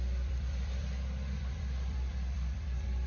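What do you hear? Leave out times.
Hitachi ZX110 excavator's diesel engine running steadily.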